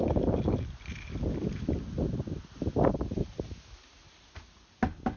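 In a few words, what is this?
door knock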